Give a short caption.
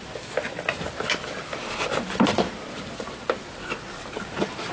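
Light clicks and rustling of plastic parts being handled and fitted together as the switch and plastic end cap go back onto a wall fan's motor housing.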